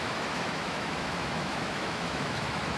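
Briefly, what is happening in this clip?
Steady rain falling, an even hiss throughout, with a few sharp clicks over it.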